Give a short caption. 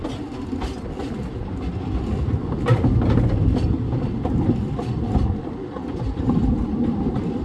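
Narrow gauge steam train running steadily, the coach rumbling and its wheels clicking over the rail joints.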